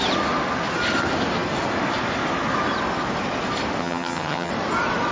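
Steady outdoor background noise: an even hiss with no clear events, with a few faint brief tones now and then.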